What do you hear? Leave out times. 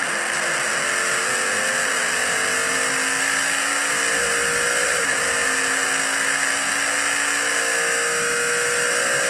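Spice Group C sports-prototype's racing engine heard onboard under full throttle.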